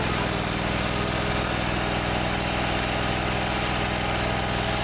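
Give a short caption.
The stone splitter's engine runs steadily, driving its hydraulic pump.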